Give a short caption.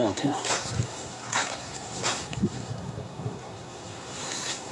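Footsteps on dry, sandy field soil, coming as irregular crunching steps.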